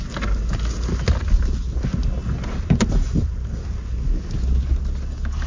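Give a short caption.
Scattered clicks and knocks of hands working at car wiring and a plastic Scotch-lock wire connector, over a low steady rumble.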